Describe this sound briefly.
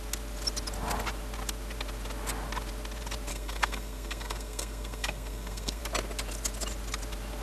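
Small irregular clicks and taps of the Sinclair QL keyboard's metal plate and plastic membrane ribbon tails being handled and pulled from their connectors.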